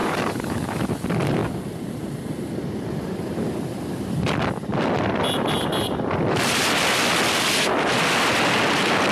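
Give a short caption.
Wind buffeting the microphone on a moving motorcycle, over the bike's running and road noise.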